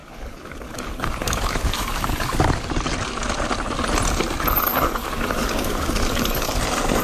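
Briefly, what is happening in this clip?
Mountain bike riding over dirt trail and pavement, heard from a camera mounted on it: steady tyre noise and rattling of the bike, mixed with wind buffeting the microphone.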